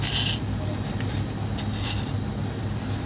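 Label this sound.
sprinkling seasoning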